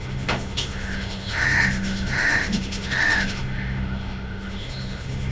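A crow cawing three times in quick succession, under a second apart, over a steady low hum.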